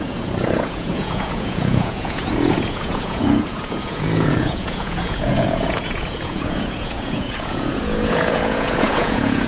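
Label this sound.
buffalo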